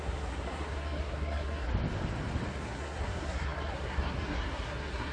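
Wind on the microphone over a steady low rumble, with a stronger low gust about two seconds in.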